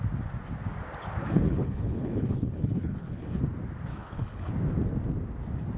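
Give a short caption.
Strong gusting wind buffeting the camera's microphone: a low, uneven rumble that swells and drops with each gust, in gusts of about 40 mph.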